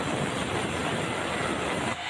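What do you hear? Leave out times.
Sawmill band saw cutting a board of dry bengkirai (yellow balau) hardwood: a steady, loud rasping run of blade through wood over the machine's drive.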